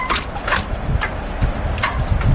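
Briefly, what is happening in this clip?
Wind rumbling on the microphone, with the knocks and clicks of a trials bike hopping on rock boulders.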